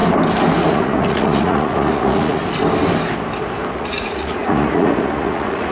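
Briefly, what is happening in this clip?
Hands mixing raw anchovies with chopped onion, green mango, chillies and curry leaves in an aluminium bowl.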